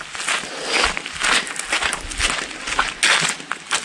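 Footsteps of a person walking on a gravel and block-paved path, about two steps a second, with one louder step a little after three seconds in.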